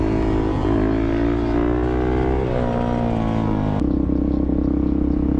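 Suzuki DRZ400SM supermoto's single-cylinder four-stroke engine accelerating hard through the gears, its pitch climbing and dropping back at each shift about a second in and again near the middle. About two-thirds through it settles suddenly into a steady drone.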